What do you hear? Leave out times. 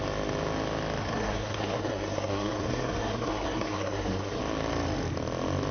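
24.6 cc two-stroke chainsaw engine converted for a model plane, running on a test stand and turning its propeller. The throttle is worked by hand, so the engine note dips and climbs back several times.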